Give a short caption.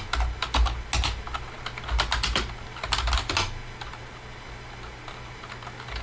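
Typing on a computer keyboard: irregular runs of keystroke clicks with short pauses between them, over a faint steady low hum.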